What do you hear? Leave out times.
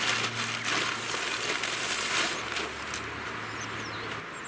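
Nylon tent fabric rustling as a large dome tent is shaken out and spread on a ground sheet.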